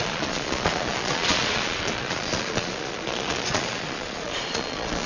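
Irregular slaps and thuds of boxing gloves and quick footwork over the hubbub of a busy boxing gym, with voices in the background.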